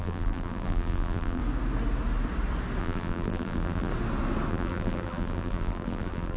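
Street traffic: vehicles passing, with a steady low rumble and tyre noise that swells briefly in the middle.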